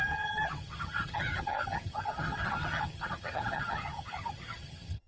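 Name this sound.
goose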